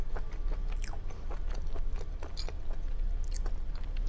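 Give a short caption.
Close-miked eating of sauced seafood: chewing, biting and wet mouth smacks, with many short sharp clicks as pieces are pulled apart, over a steady low hum.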